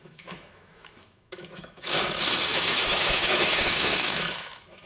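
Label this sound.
power drill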